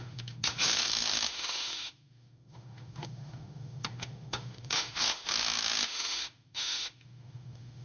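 Ratcheting and metallic rattling in several short, loud bursts, with a few sharp clicks, as the timing chain guide is worked loose on a Honda K24 engine.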